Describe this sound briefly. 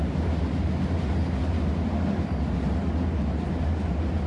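Sheffield Supertram tram running along the line, heard from inside the passenger saloon.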